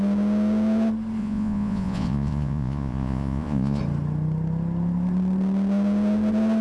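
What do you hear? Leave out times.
Audi S6's 5.2-litre naturally aspirated V10 heard from inside the cabin while driving up a mountain road, its note rising under acceleration several times, falling sharply at times and easing off between bends.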